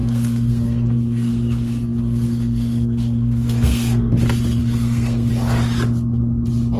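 Large sheets of cardstock sliding and rustling against each other and the table as they are shuffled by hand, over a steady low hum.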